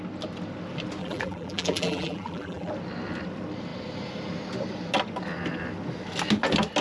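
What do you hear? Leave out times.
A fish being handled on a fiberglass boat deck: scattered knocks and slaps.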